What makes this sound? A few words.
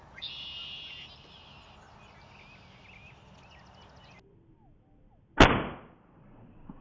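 air rifle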